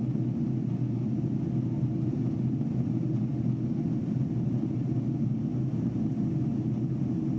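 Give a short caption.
Steady jet airliner cabin noise in flight: engine and airflow drone heard from inside the cabin, deep and unchanging.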